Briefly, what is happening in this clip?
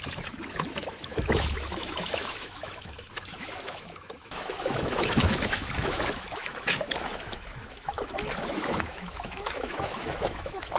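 Water sloshing and splashing against a paddleboard at the waterline as dogs paw and dip into it, with wind rumbling on the microphone during the first part.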